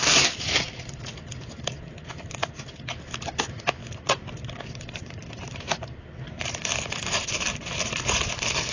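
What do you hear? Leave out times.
Thin plastic food bags crinkling and rustling in several bursts as takeaway noodles are unpacked, with small clicks and taps between them.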